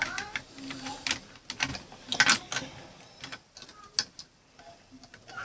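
Plastic Lego bricks clicking and rattling as they are handled and pressed together: an irregular run of sharp clicks, the loudest about two seconds in.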